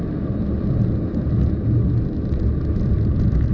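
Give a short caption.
Mountain bike rolling along a gravel road: a steady low rumble from tyres on gravel and wind on the microphone.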